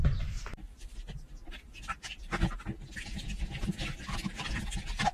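Whisk beating eggs and sugar in a mixing bowl: quick, irregular taps and scrapes against the bowl, with a short louder sound right at the start.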